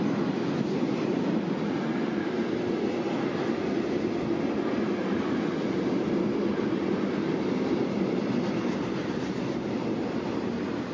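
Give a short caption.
Intermodal freight train of tank-container and semitrailer wagons rolling past close by, a steady loud rumble of wheels on rail.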